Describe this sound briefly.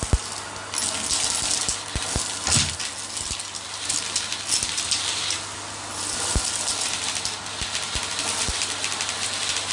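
Vacuum cleaner hose running and sucking up small beads, sequins and grit from carpet, the pieces rattling and crackling up the tube in irregular bursts.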